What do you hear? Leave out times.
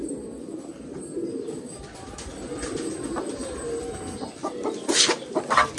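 Poultry-house sounds: a hen clucking, over a steady low cooing of pigeons.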